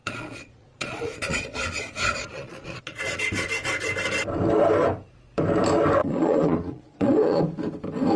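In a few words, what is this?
hand file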